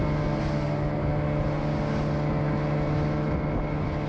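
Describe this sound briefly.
Fishing boat's engine running steadily while the boat is under way.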